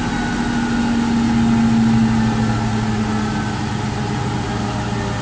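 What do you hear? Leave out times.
Bosch washing machine on its spin cycle at about 1000 rpm: a steady motor and drum hum whose main tone slowly falls in pitch.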